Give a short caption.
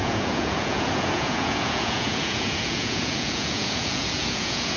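Storm surf.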